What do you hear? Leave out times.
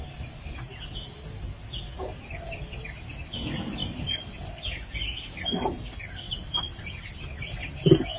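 Morning forest ambience: a steady high insect drone with many short bird chirps and calls throughout, and a few faint knocks here and there.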